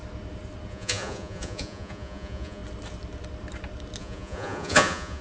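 Clicks and knocks of a steel console drawer being opened and rummaged through, with a louder knock about five seconds in, over the steady low hum of a ship's bridge.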